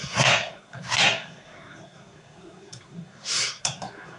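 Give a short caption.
Kitchen knife chopping peeled raw potatoes into chunks on a wooden cutting board.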